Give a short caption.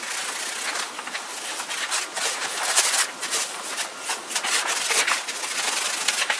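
A brush rubbing in repeated strokes over a bare wooden chair seat, spreading black finish.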